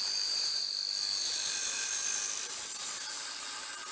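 A bowl gouge cutting the inside of a beech bowl spinning on a wood lathe, throwing shavings. It makes a steady high-pitched hiss with a thin whistle, easing off slightly toward the end.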